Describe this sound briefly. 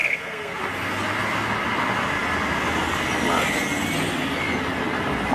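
A car driving.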